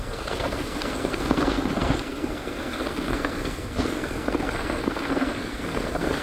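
Mountain bike descending a dirt singletrack at speed: wind buffeting the camera's microphone, with tyre rumble over the dirt and scattered rattles and clicks from the bike.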